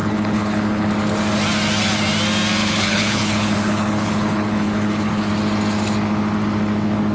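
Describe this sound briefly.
An engine running steadily.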